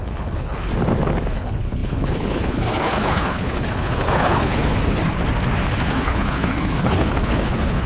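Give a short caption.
Wind buffeting a helmet camera's microphone during parachute descent.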